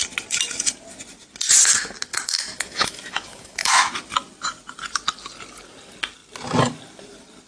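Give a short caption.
A carbonated soft-drink can is handled with small clicks and crinkles.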